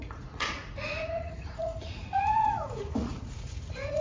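A small bamboo steamer box and plastic wrap being handled, with a sharp click about half a second in. This is followed by a high, wordless voice that slides up and then down in pitch.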